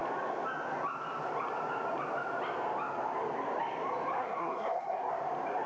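Many dogs yipping and whining at once, short high cries overlapping one another over a constant din.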